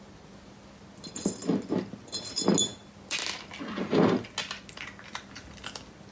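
Small glass jar clinking and knocking on a wooden floor as a cat noses into it after dry treats, the treats rattling against the glass. A cluster of bright clinks about one and a half seconds in, a sharper knock near the middle, then a few faint taps.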